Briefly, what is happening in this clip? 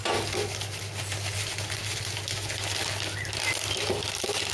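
Plastic bags crinkling and rustling as salt granules are poured from them into plastic canisters.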